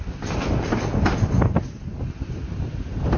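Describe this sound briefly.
A truck engine running close by.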